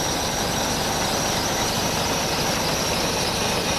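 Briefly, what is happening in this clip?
Scania R470 truck's 12-litre straight-six diesel engine idling steadily, with a steady high whine over it.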